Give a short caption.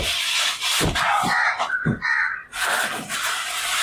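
Large cardboard box thumped down and handled on a wooden table, with its packing tape pulled and torn off in long rasping strips.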